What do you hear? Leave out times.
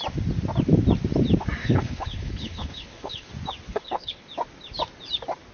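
Domestic chicks peeping continuously in a quick series of short, high, falling notes, with the mother hen clucking low and short.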